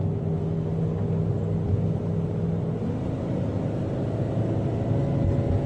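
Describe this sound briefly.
A vehicle's engine and road noise heard from inside the cab of a moving RV, a loud steady drone with a low hum.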